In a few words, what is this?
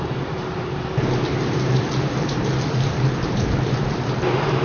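rain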